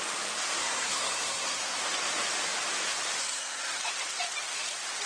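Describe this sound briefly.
Torrential rain falling steadily on the yard and roof.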